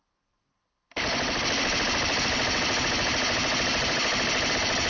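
Airsoft rifle firing one long unbroken full-auto burst, a mag dump, starting suddenly about half a second in. It is loud and dense, with the shots too fast to pick apart.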